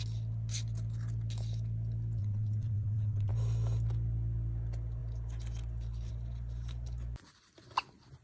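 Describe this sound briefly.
A steady low electrical hum.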